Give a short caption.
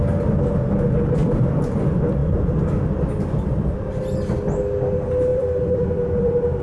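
Interior of an SMRT C751B metro train in motion: a steady rumble of wheels on rail, with the traction motors' whine falling slowly in pitch as the train slows.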